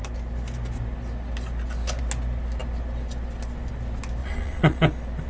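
Light plastic rustling and scattered clicks of a trading card being slid into a soft plastic penny sleeve, over a steady low hum.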